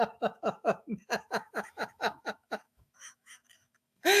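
A woman laughing hard in a quick run of 'ha-ha-ha' pulses, about four or five a second, that trails off about three seconds in. After a short pause another, louder laugh starts near the end.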